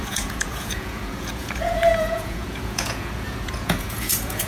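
Scattered light clicks and taps from a Ryobi AC2000 spinning fishing reel being handled, its spool and wire bail moved by hand. A short faint tone sounds about two seconds in.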